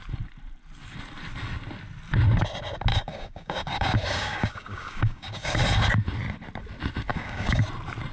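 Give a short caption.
Handling noise from a body-worn camera while walking through forest undergrowth: a jacket rustling and scraping against the microphone, with irregular footsteps and knocks.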